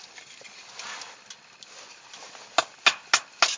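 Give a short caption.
Hatchet blade shaving and splitting kindling off a wooden board: repeated scraping, tearing and cracking of wood with sharp snaps.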